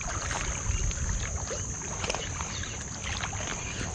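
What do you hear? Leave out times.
Small waves lapping against a rocky shoreline, with a steady high, thin hiss underneath and a few faint clicks.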